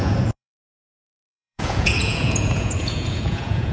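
Futsal game sounds in a large sports hall: short high squeaks and ball and foot knocks on the wooden floor, echoing. About half a second in the sound cuts to dead silence for just over a second, then comes back.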